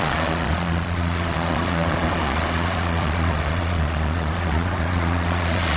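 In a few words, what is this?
ocean waves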